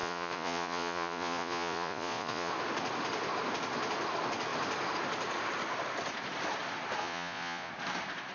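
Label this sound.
train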